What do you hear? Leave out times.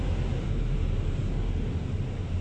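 Steady low rumble and noise inside a bus, from its engine and the road.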